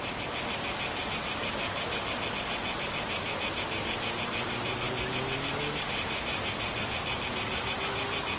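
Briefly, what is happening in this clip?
Crickets chirping in a steady, high, rapidly pulsing trill.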